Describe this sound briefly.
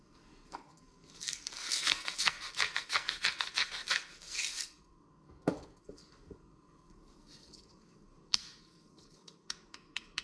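A wire whisk and a fork beat eggs and soft cheese in a shallow dish: long spells of rapid, rhythmic clinking of metal against the dish, with sparser strokes in between.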